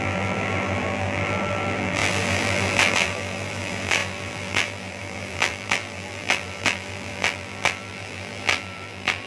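Oxy-fuel cutting torch working a steel plate: about a dozen sharp pops and snaps, irregularly spaced roughly half a second apart, over a steady hum. A hiss rises near the end.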